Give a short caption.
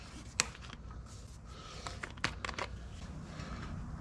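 Handling noise from plastic motor-oil quart bottles and a paper funnel during an oil refill: a few sharp clicks and light rubbing.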